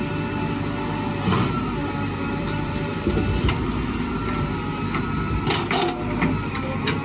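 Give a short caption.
JCB 3DX backhoe loader's diesel engine running steadily under working load, with a steady whine above the engine note.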